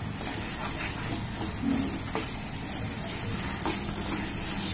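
Khoa (reduced milk solids) sizzling gently in a nonstick pan as it is stirred and scraped with a wooden spatula, with a few light taps of the spatula. It has begun to release its fat, the sign that it is roasted enough for the sugar to go in.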